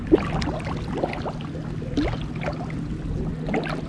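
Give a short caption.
Shallow sea water sloshing and lapping around wading legs, with a few small splashes as the feet move.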